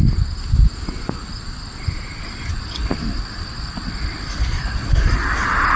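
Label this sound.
horse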